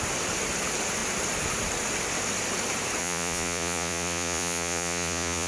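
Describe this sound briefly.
Steady rushing wind noise on the microphone.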